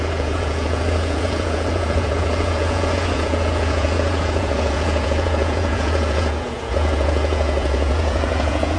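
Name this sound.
bulldozer engine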